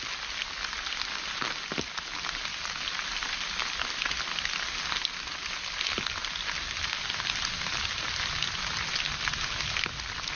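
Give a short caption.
Steady rain falling onto open water, a dense hiss with many separate drop ticks.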